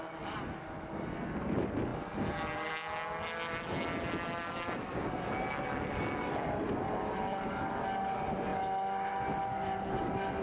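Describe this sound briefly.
Several racing saloon cars' engines at high revs, their notes overlapping and rising in pitch as they accelerate through the bends, dropping back at each gear change.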